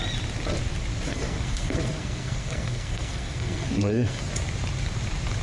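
Outdoor background with a bird chirping near the start and a person's brief exclamation about three and a half seconds in.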